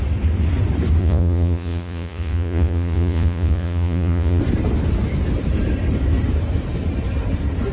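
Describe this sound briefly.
Freight train of covered hoppers and boxcars rolling steadily past close by: a continuous heavy rumble of the cars, with steel wheels running on the rails.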